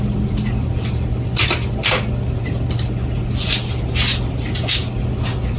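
A computer mouse clicking several times, with the two sharpest clicks about one and a half seconds in, half a second apart. Softer clicks follow near the end. A faint low steady hum runs underneath.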